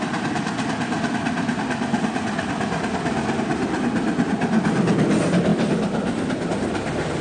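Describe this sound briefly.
1941 ALCo 2-8-2 Mikado steam locomotive no. 155 working a train on narrow-gauge track.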